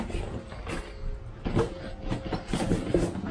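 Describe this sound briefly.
A cardboard shipping box being opened and unpacked: flaps rustling and an inner boxed product sliding and scraping against the cardboard, with several irregular knocks.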